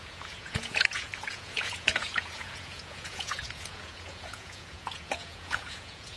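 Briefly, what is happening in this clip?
Muddy ditch water being scooped and poured with steel bowls: irregular splashes, pours and drips.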